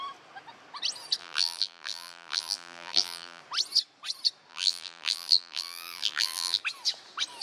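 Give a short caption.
Animal calls.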